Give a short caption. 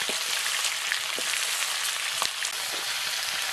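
Raw chicken pieces hitting hot oil in a black iron kadai.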